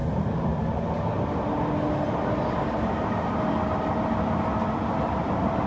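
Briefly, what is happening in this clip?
Kawasaki C151 train's traction motors whining.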